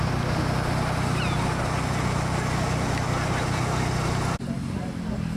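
A classic car's engine idling steadily. About three-quarters of the way through it cuts off abruptly, leaving a quieter, uneven low rumble, with faint voices throughout.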